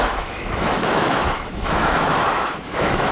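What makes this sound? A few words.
skis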